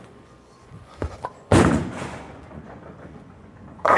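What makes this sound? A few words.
bowling ball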